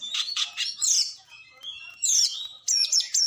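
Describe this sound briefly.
Oriental magpie-robin (kacer) singing: quick phrases of varied whistles, slurred notes and sharp chips.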